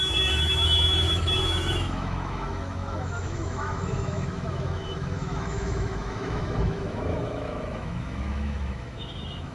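Congested street traffic, with engines running at low speed as a steady rumble. A high, steady horn-like tone sounds through the first two seconds and cuts off, and a short high beep sounds near the end.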